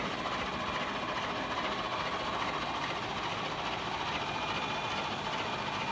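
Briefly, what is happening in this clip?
A blade-sharpening grinder running against the reversed blades of a cutter machine, with the cutter's belt drive turning: a steady mechanical hiss with a faint steady whine, and no change.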